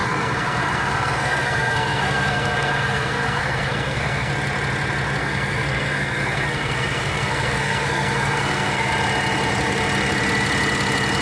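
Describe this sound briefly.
Irisbus Ares bus's diesel engine idling steadily, heard close up at the open engine bay.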